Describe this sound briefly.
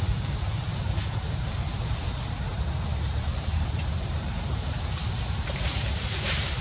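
Insect chorus droning steadily at a high pitch, over a low rumble.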